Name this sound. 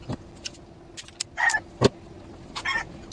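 bird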